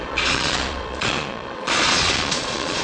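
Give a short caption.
Stick (arc) welding on a Cheston CHWM220 inverter welder: the electrode sputters in short crackling bursts.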